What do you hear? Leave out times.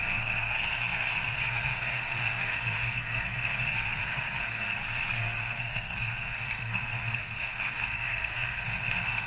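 Car cruising at an even speed: a steady engine hum with tyre and wind noise, with no revving or gear changes.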